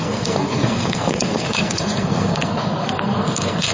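A few sharp clicks and taps of small plastic toy-car parts being handled, the loudest about a second in, with a couple more near the middle and one near the end, over a low steady background hum.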